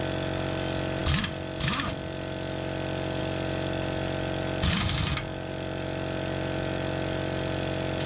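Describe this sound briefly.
A steady mechanical hum, as from a motor running at constant speed.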